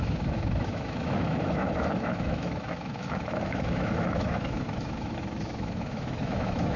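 Toyota Land Cruiser Prado 90 Series engine running low and steady as the 4x4 crawls slowly over a rutted dirt trail, with a few light clicks about halfway through.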